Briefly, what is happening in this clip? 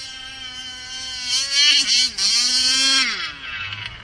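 Radio-controlled car's motor revving in a few short bursts.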